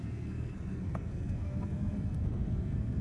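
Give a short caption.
Boeing 787-9's GE GEnx turbofans heard from the cabin: a steady low hum at low thrust.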